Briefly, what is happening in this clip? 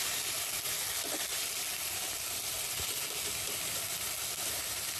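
Chicken pieces searing in a hot stainless steel pot: a steady sizzle with crackles, and now and then the click and scrape of metal tongs turning the pieces.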